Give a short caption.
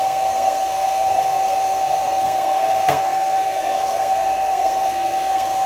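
Hot-air blower running steadily, a constant whine over airy hiss.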